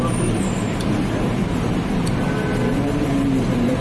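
A man's voice talking, over a steady low background rumble.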